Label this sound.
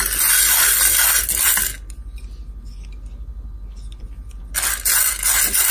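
beans in pan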